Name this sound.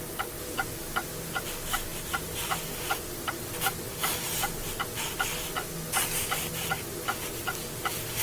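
clock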